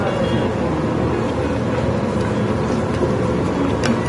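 Steady background rumble of a busy commercial kitchen, with indistinct voices mixed in.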